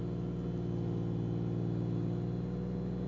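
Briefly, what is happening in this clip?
JCB mini excavator's diesel engine running steadily while its arm holds a stone cross being lowered onto a plinth.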